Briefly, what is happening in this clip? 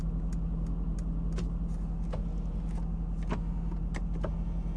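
Mercedes-AMG GT C's 4.0-litre twin-turbo V8 idling steadily, heard from inside the cabin.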